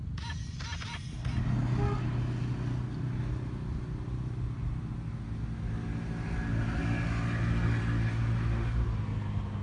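A motor engine running steadily, heard as a low hum that sets in about a second in and swells a little toward the end.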